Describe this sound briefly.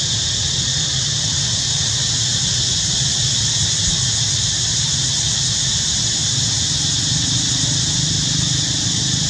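Steady background noise: an even high hiss over a low hum, with no distinct sounds standing out.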